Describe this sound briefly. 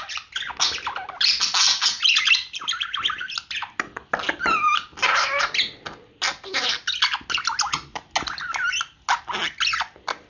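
Budgerigar chattering and warbling: a long run of quick high chirps, clicks and squeaks with short pauses between phrases.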